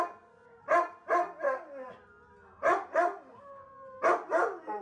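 Dog giving short, yelping barks in quick groups of two or three, four groups in all, with a fainter drawn-out howl between them.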